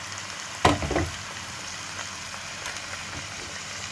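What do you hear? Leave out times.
Whole raw squid sizzling steadily in hot oil in a frying pan.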